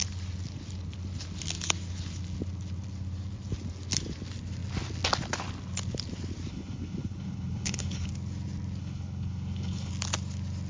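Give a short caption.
Dill plants being picked by hand.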